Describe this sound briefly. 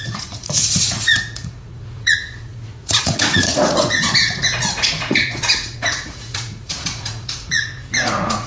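Dog's rubber squeaky toys squeaked again and again in short, high squeaks as a papillon mouths and chases them. Light clicks and patter of the dog on the wooden floor come in between.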